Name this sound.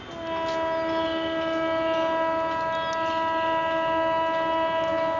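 train horn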